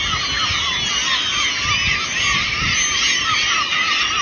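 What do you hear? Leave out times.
A large flock of gulls calling all at once, a dense chorus of overlapping cries.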